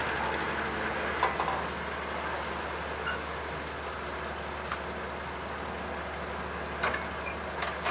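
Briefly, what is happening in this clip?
Old diesel excavator engine running with a fast knocking beat.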